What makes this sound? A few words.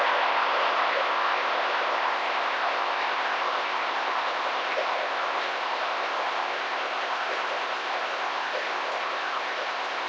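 stream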